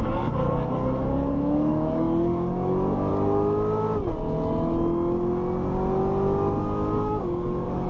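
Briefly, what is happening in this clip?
Supercharged 6.2-litre V8 of a Corvette C7 Z06 with automatic gearbox accelerating hard, its note climbing through two upshifts where the pitch drops sharply.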